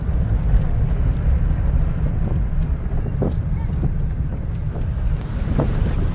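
Cabin noise of a Suzuki car driving on a village road: a steady low rumble of engine and tyres with wind buffeting the microphone. A few faint knocks come about three and five and a half seconds in.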